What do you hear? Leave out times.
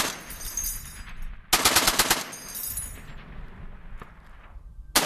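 Browning M2HB heavy machine gun firing .50 BMG on full auto in four bursts.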